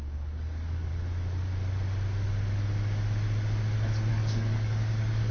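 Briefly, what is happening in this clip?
Airflow from a 48-watt Blizzard desk fan blowing on the microphone, a low wind noise.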